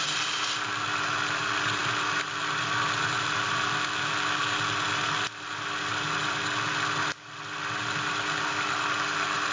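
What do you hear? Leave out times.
JMD-1 benchtop milling machine running steadily.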